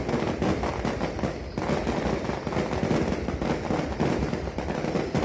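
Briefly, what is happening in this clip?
Fireworks display: aerial shells bursting overhead in a dense, unbroken run of bangs and crackling.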